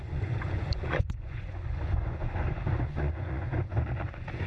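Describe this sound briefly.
Seawater rushing and splashing against a surfboard-mounted action camera while a surfer paddles, with wind buffeting the microphone.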